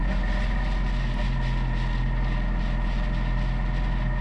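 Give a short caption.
Motorcycle engine running at a steady cruising speed while riding.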